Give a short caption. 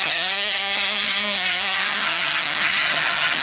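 Several small dirt bike engines running and revving together, their pitch wavering up and down as the throttles are worked.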